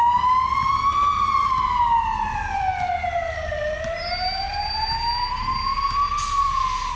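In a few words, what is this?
fire truck siren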